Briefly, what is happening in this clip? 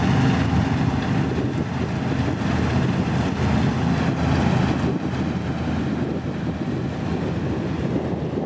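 New Holland TX32 combine harvester running while it cuts.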